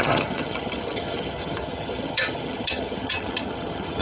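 Sharp metallic clinks of hand tools working cylinder head bolts loose. A quick cluster comes just after the start, then three single clicks about half a second apart a little past two seconds in.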